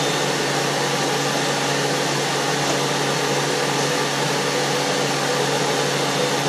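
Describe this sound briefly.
Steady whir of a powered-on Creality CR-10 3D printer's cooling fans, with a low even hum underneath.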